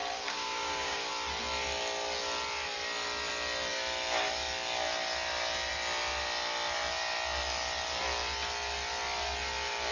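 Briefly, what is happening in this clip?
Corded electric dog grooming clippers with a #7 blade running with a steady buzzing hum as they are worked through a spaniel's coat.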